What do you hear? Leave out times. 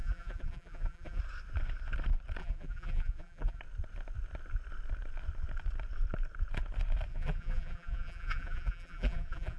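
Mountain bike ridden fast down a dirt forest trail, heard from an action camera on the bike or rider: a constant rumble of wind and tyres on dirt, broken by frequent rattles and knocks as the bike hits roots and bumps.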